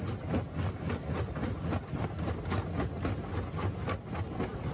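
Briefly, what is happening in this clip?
Mobile jaw crusher running under load: a steady, heavy machine drone, with rocks cracking and clattering as the jaws break them.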